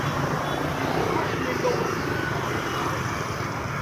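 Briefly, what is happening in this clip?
Busy city street traffic heard while riding through it: a steady rumble of engines and road noise.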